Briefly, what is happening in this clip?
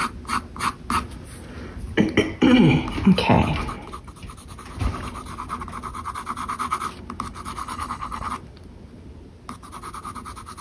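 Faber-Castell Polychromos colored pencil scratching across toned mixed-media paper in short shading strokes.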